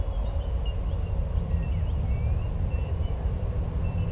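Outdoor ambience: a steady low rumble with faint, short bird chirps above it.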